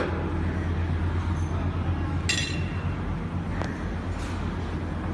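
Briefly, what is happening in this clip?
Semi-automatic PET bottle blowing machine and its preform heater humming steadily.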